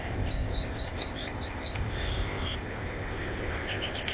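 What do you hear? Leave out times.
Steady rush of wind on the microphone, with a low rumble.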